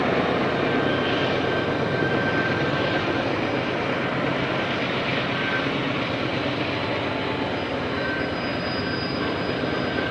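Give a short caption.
Five diesel-electric freight locomotives (two GE Evolution-series and three GE Dash 9s) running steadily under heavy load as they haul a 6,000-ton double-stack train up the grade. The sound is a constant low engine drone, with faint high squeals now and then.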